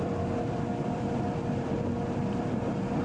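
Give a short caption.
Electric train running at a steady speed, heard from the driving cab: a continuous rumble of wheels on rail with a constant hum of the traction equipment.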